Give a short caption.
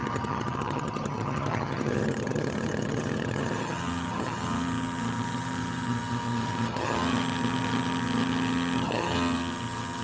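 Radio-control model airplane engine running loud and steady.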